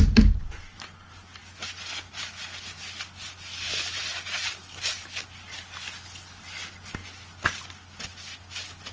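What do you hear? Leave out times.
Bench-work handling noise on a conventional fishing reel being reassembled.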